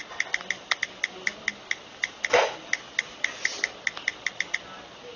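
iPhone on-screen keyboard clicking as a message is typed, about five quick taps a second, with one louder short whoosh about two and a half seconds in.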